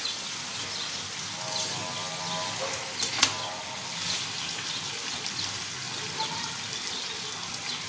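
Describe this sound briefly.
Chicken and green bell pepper strips sizzling faintly in a nonstick wok, stirred and scraped with a nylon slotted spatula.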